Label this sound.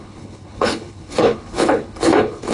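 knife chopping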